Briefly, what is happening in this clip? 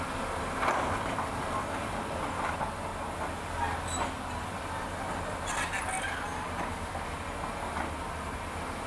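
Heavy excavators' diesel engines running in a steady low drone while they dig into a rock wall, with a few sharp knocks of the steel bucket on stone.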